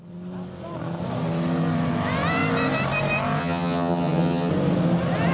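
Several super stock car engines running together as a pack races on a dirt track, their pitch rising and falling as the drivers rev. The sound fades in from a brief silence at the start and is loud from about two seconds in.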